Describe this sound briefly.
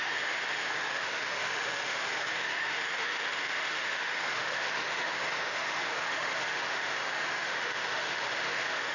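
Sedu Revolution 4000 hand-held hair dryer running steadily, blowing hot air through short hair.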